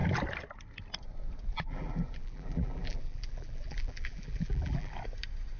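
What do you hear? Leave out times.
Water gurgling and sloshing around a spearfisherman's underwater camera as he swims, in irregular surges and swishes.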